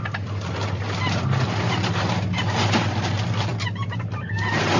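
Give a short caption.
Chickens clucking, with a polyethylene tarp crackling and rustling loudly in several bursts as it is pulled and spread over the coop roof.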